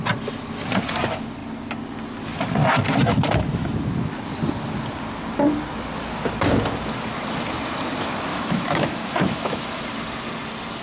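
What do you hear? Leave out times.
Knocks and clicks from handling a small hatchback's boot and doors.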